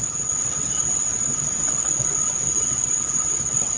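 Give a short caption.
Insects trilling steadily in one unbroken high-pitched tone.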